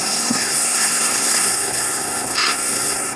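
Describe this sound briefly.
Roughing gouge cutting a spinning maple blank on a wood lathe: a hissing shaving sound in three passes with short breaks between them, over the steady hum of the lathe.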